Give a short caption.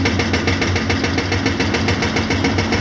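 Hydraulic breaker on a Hitachi ZX490LCH excavator, hammering concrete in a rapid, steady rhythm without a break, over the excavators' diesel engines running under load.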